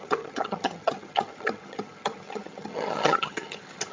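Transmission fluid glugging out of an upturned plastic quart bottle into a funnel: an irregular run of short gurgling pops, several a second, as air gulps back into the bottle.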